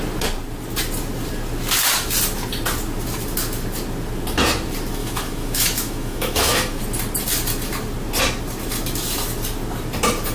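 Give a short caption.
Scattered light clicks and knocks of plates and small objects being handled at a table, over a steady low hum.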